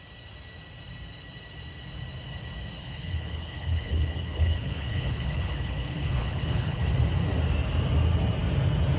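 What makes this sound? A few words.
subway train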